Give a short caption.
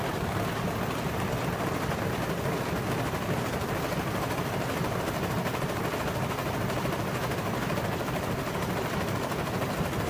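Vibrator and stacker of a corrugated-box die-cutting line running: a loud, steady, rapid clatter as the vibrating rollers shake die-cut waste off the cardboard sheets and the sheets are conveyed to the stack.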